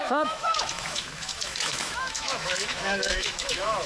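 Cross-country skis and poles on hard-packed snow: a quick run of sharp clicks and scrapes from pole plants and ski strides, under faint distant voices.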